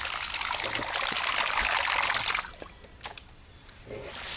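Water trickling and splashing, loudest in the first half and dropping away suddenly about two and a half seconds in.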